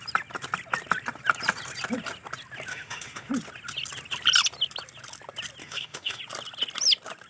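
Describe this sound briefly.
A group of young francolins (teetar chicks) chirping and peeping almost without pause, with a few sharp clicks scattered through.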